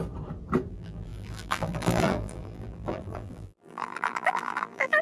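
Light clicks and knocks of a microwave turntable motor being handled and seated in its metal mounting opening, with one louder knock about two seconds in. In the last two seconds, squeaky high chirping calls.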